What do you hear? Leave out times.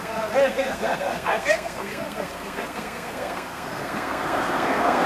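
Indistinct talk among a group of people.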